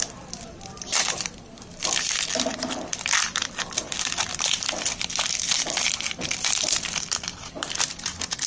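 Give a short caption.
A chocolate bar's plastic-and-foil wrapper being crinkled and torn open by hand: irregular crackling and rustling, with a few sharper snaps.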